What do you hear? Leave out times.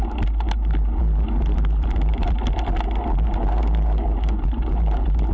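Loud, low wind rumble buffeting the action camera's microphone as a mountain bike speeds down a dirt forest trail, with the tyres and bike frame rattling over the bumps.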